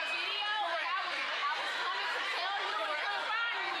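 Several women talking over one another close up, with a crowd chattering behind them.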